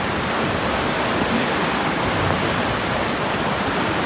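Floodwater rushing steadily past the concrete piers of a low bridge.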